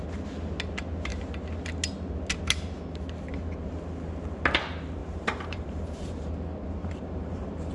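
Scattered light metallic clicks and clinks of hand tools as a socket extension is taken off a ratchet, with a short clatter about halfway through, over a steady low hum.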